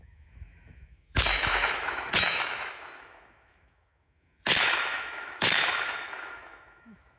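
Four shots from a Remington Nylon 66 semi-automatic .22 LR rifle, in two pairs about a second apart, each sharp crack trailing off over about a second with a ringing tone in the tail.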